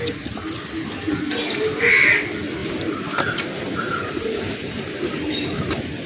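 Crow cawing twice, one short harsh call at the start and another about two seconds in.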